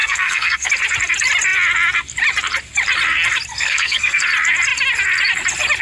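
African wild dogs twittering: a dense, continuous run of high chirping and squeaking calls, broken by a few short pauses near the middle.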